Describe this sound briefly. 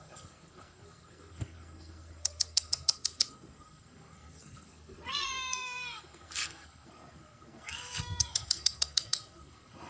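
Kittens meowing: several short, high mews falling in pitch.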